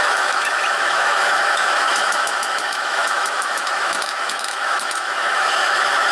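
Steady roar of the forge and running shop machinery in the smithy, with a quick run of light hammer taps on the hot blade at the anvil from about one and a half to four and a half seconds in. Near the end the sound cuts abruptly to a deeper drone.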